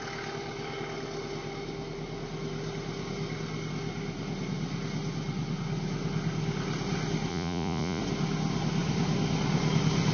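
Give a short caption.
Diesel locomotive engine growing steadily louder as a passenger train approaches, a low drone that builds throughout.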